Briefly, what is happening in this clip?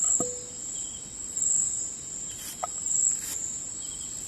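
Crickets chirping in a steady, high, pulsing rhythm. A few scattered clicks and knocks come from cookware and food being handled.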